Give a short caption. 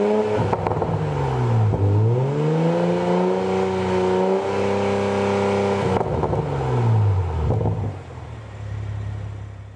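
Toyota GR Supra (A90) engine through an Artisan Spirits full titanium exhaust with variable valves. The engine starts with a short, loud flare of revs and settles to a steady idle.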